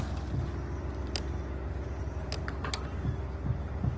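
Steady low background rumble with a few faint, short clicks scattered through it.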